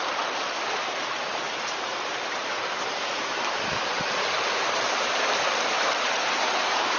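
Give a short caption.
Small brook running over rocks and riffles.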